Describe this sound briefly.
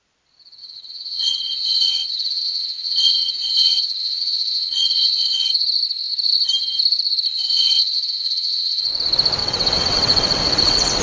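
Countryside ambience.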